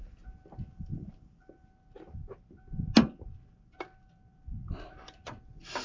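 The 1987 Mustang's warning chime dings faintly over and over, with scattered clicks and knocks, the sharpest about halfway through. About five and a half seconds in, a steady aerosol hiss begins: brake cleaner being sprayed into the intake.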